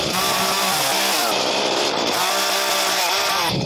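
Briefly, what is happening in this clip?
Two-stroke chainsaw cutting tree branches, its engine pitch repeatedly rising and falling as the throttle is squeezed and eased.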